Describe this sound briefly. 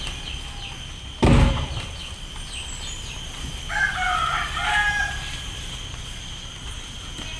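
Chickens clucking and a rooster crowing now and then, over a faint steady high insect hum.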